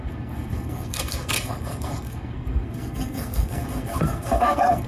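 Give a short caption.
Kitchen knife slicing a grilled chicken breast on a plastic cutting board: scattered short taps and scrapes of the blade against the board.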